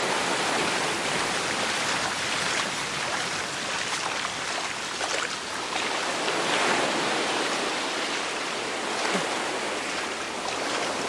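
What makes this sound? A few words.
ocean waves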